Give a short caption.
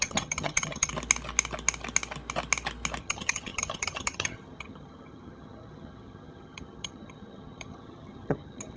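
Fork whipping dalgona coffee mixture in a ceramic mug.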